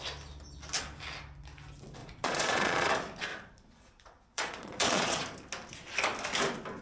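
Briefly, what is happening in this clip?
Wooden form boards and bracing being pried loose and knocked down.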